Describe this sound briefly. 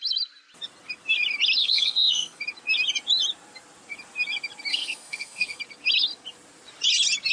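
A flock of fulvous whistling ducks calling: many high, clear whistles overlapping in a dense chorus.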